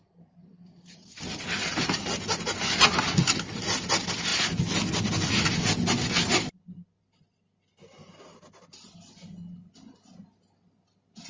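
Hobby knife drawn along a metal straightedge, slicing through an XPS (Depron) foam sheet with a dense, crackly scratching for about five seconds. It stops abruptly about six and a half seconds in, leaving faint rustling as the foam and a balsa strip are handled.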